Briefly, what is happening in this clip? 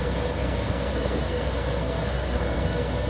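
Heavy diesel paving machinery running steadily.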